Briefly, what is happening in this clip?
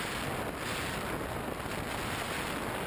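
Loud wind rush on the camera under the wing of a ParkZone Habu electric ducted-fan RC jet in flight.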